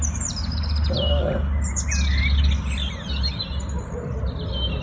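Songbirds singing: quick high chirps and short falling whistles, phrase after phrase, over a low steady rumble.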